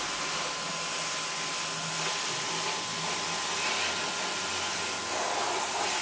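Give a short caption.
Pressure washer running, its water jet spraying with a steady hiss against the car's bodywork.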